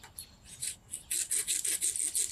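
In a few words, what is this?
hand saw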